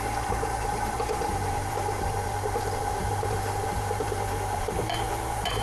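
KitchenAid tilt-head stand mixer running steadily, its motor giving a constant whine over a low hum as flour is poured into the bowl. A few light knocks come near the end.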